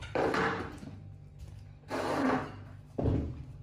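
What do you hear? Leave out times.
A pet macaque eating bread and handling it over a wicker basket: a series of short rustling and knocking noises at uneven intervals.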